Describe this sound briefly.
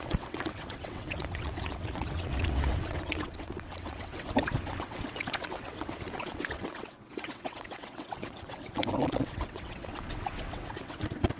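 Kayak paddle strokes in calm canal water: the blades dip and splash irregularly, and water drips and trickles off them between strokes.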